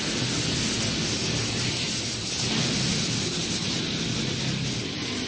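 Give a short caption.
Steady machine din of an industrial sewing workshop, with industrial sewing machines, including an automatic pattern sewing machine, running.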